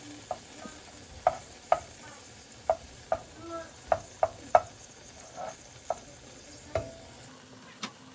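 Butter melting and sizzling in a small saucepan on medium heat, with a dozen or so sharp, irregular pops, while a plastic spoon stirs it. The pops stop about six and a half seconds in, leaving a soft sizzle.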